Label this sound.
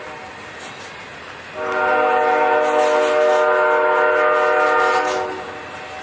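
train horn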